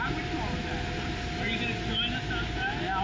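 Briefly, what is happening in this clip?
Steady hum of brewery canning-line machinery, with a constant high tone running through it.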